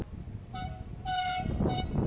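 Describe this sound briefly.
Italian train horns sounding again and again: clusters of short toots and several longer blasts.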